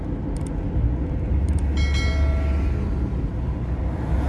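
Steady low rumble of a vehicle driving, heard from inside the cabin. Two brief clicks come in the first two seconds, then a short ringing chime about two seconds in.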